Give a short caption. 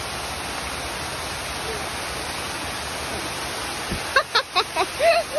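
Steady rush of water from an artificial rock waterfall on a mini-golf course.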